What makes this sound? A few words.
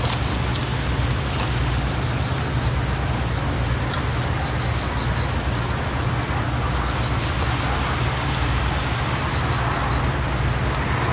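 steam locomotive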